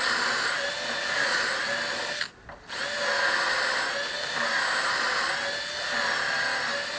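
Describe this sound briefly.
Cordless drill boring holes through a Rockler Beadlock jig into the edge of a wooden tabletop.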